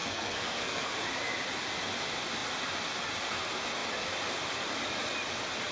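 Steady rush of water spraying and splashing down from a waterpark play structure.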